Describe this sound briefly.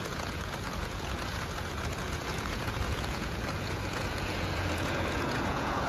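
Steady rain falling on foliage and pavement, a continuous hiss.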